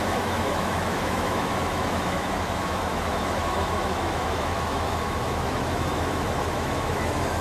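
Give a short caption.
Chizu Express HOT7000-series diesel multiple unit standing at a platform with its engines idling: a steady, unchanging low drone.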